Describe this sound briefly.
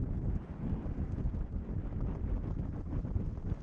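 Wind buffeting the microphone and a mountain bike's tyres and frame rattling over a loose, rocky trail during a fast descent. The noise is heavy and full of small knocks.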